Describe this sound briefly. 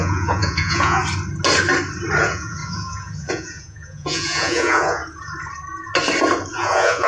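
Wooden spatula stirring and scraping beef chunks through a spice paste in a nonstick pot, in irregular strokes, as the meat is sautéed in the masala.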